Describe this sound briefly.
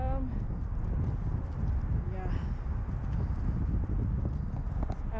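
Strong wind buffeting the microphone: a loud, heavy rumble.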